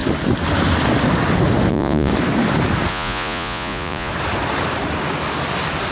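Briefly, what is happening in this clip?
Sea water rushing and splashing along a moving boat, with wind buffeting the microphone in gusts.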